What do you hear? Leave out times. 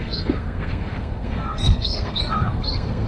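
Small birds chirping, short high notes repeated over and over.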